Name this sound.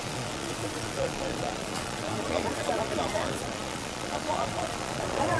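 traffic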